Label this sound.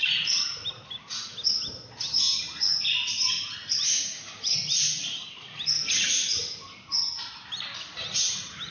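budgie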